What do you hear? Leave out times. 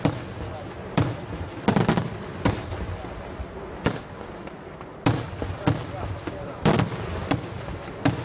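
Daytime fireworks display.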